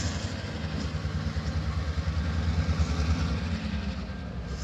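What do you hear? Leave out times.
EMD diesel road-switcher locomotives, a GP38-2W and a GP9RM with a yard slug, moving past with their engines running in a steady low drone over the rumble of wheels on rail.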